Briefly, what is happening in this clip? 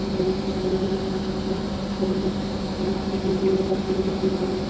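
Diesel-electric locomotive of the SRT QSY class running with a steady, unchanging engine hum as it moves out to make up a train.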